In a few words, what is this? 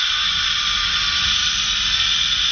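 zip-line pulley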